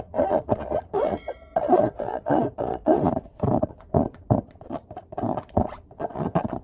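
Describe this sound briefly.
Hands rubbing and squeezing a filled latex balloon.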